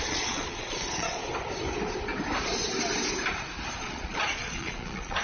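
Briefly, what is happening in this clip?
Freight boxcars rolling past on the rails: a steady rumble and clatter of steel wheels.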